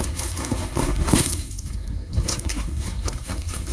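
A plastic-film-covered diamond painting canvas being rolled up by hand, crinkling and rustling in quick little crackles. One sharper crackle comes about a second in.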